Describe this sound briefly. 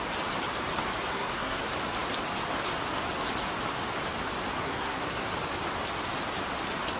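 Steady gentle rain, with scattered sharper drop ticks here and there.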